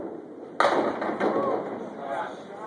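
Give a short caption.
Candlepin bowling alley sounds: small balls rolling down the wooden lanes and knocking into pins, with several sharp knocks and clatters scattered through, over a steady hubbub of indistinct voices.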